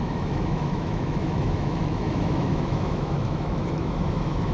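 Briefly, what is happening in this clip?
Steady rush of airflow over the canopy of a Schleicher K8 glider in flight, heard from inside the cockpit.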